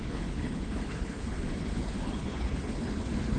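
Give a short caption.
Norfolk Southern coal train's hopper cars rolling past close by: a steady, low rumble of steel wheels on the rails.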